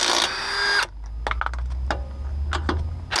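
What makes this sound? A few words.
impact wrench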